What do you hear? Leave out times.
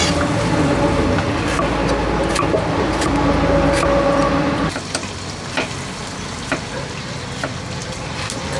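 Kitchen knife cutting a red bell pepper on a wooden chopping block: scattered sharp taps of the blade on the board.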